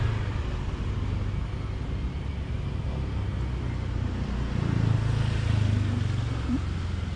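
Motor scooter engine running at low speed, a steady low hum that swells a little about four and a half seconds in and eases off near the end.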